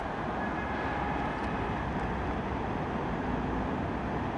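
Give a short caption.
Steady outdoor noise.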